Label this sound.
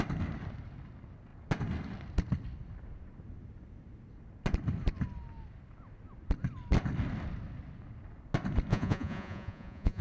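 fireworks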